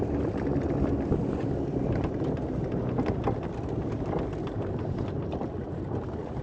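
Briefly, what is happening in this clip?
Golf cart driving over a snow-covered road: a steady low rumble of the running cart and its tyres, with wind buffeting the microphone and a few light knocks.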